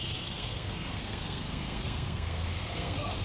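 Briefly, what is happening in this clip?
Busy city street traffic: a steady rumble of engines with a few short, high horn toots.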